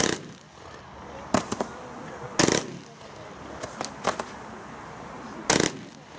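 Firework battery (cake) firing: a string of sharp bangs from its shots at uneven gaps of about a second, about six in all, the loudest near two and a half seconds in.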